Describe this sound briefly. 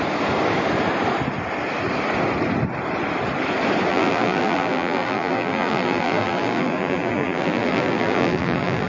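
Small ocean waves washing onto the beach, with wind rumbling on the microphone.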